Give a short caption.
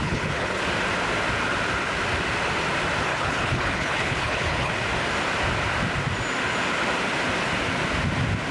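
Twin-engine jet airliner taking off at full thrust: a loud, steady jet roar with a deep rumble as it rolls down the runway and lifts off.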